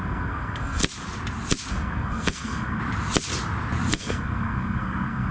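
BSA Ultra SE .177 sub-12 ft/lb PCP air rifle firing 13-grain Zan slugs: five sharp shots, each under a second apart.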